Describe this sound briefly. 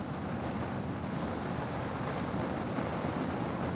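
2004 Harley-Davidson Fat Boy's V-twin engine running steadily at highway cruising speed, mixed with steady wind and road noise.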